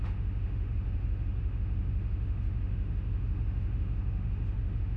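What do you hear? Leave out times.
Diesel engine of a KC-RX4JFAA (Hino Liesse) small bus running steadily, heard from inside the passenger cabin as a low, even rumble.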